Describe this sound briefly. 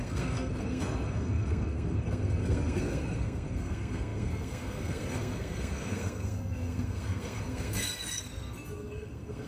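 Intermodal freight cars of a long train rolling past: a steady rumble of steel wheels on the rails.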